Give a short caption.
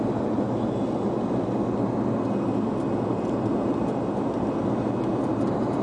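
Steady cabin noise inside a Fokker 100 airliner climbing after takeoff: its two rear-mounted Rolls-Royce Tay turbofans running and air rushing past the fuselage, an even low rumble with a faint thin whine above it.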